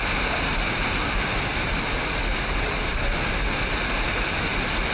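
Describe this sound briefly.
Ocean surf breaking and washing up the beach: a steady rushing noise with no single crash standing out.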